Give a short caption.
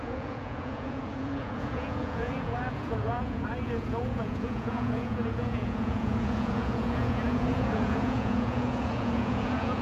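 A field of Street Stock race cars running at speed around a dirt speedway oval, their engines blending into one steady drone that swells and eases slightly as the pack passes, with a race commentator's voice over the public address heard underneath.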